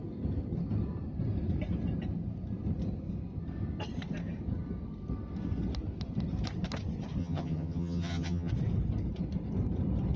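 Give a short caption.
Airliner landing rollout heard from the cabin: a loud, steady low rumble of the engines and wheels on the runway, with frequent clicks and rattles from the cabin fittings.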